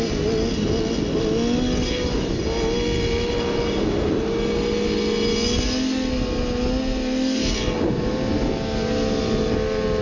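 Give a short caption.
Sport motorcycle engine held at steady revs through a wheelie.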